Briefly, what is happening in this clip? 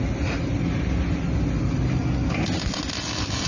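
Electric arc welding on a steel rebar cage.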